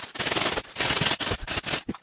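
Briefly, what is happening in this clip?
Serrated bread knife sawing through upholstery foam.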